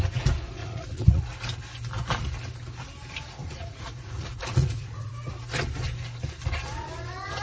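A wet microfiber cloth wiping and scrubbing inside a dishwasher's plastic filter housing, with scattered knocks and clicks of hand and cloth against the plastic. Near the end a high, wavering call rises in the background.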